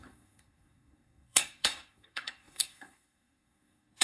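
Torque wrench on a Mopar 440 V8's connecting-rod bolts, tightening them in steps: a handful of sharp metallic clicks at uneven spacing, then a pause of about a second before one more click near the end.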